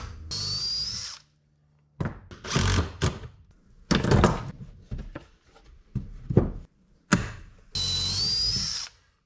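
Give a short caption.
A cordless drill drilling and driving screws into a wooden cabinet panel joint.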